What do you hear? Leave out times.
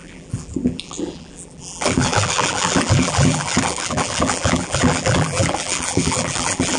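A sieve shaken over a bowl, giving soft quick regular taps as flour falls through.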